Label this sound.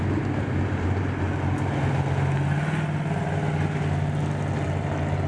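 car engine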